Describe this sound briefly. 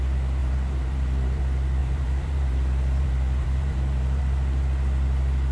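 Steady low drone of a car's engine and road noise heard from inside the cabin, unchanging throughout.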